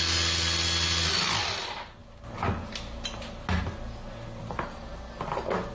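Small press-top electric food chopper blending a milkshake, running with a steady motor hum that winds down about one and a half seconds in as the top is released. A few sharp plastic clicks and knocks follow as the motor unit is lifted off and the bowl handled.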